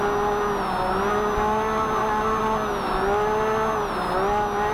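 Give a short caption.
UTV engine running under way at a high, steady pitch, heard from inside the cab.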